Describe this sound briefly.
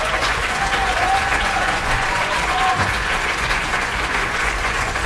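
Concert audience applauding.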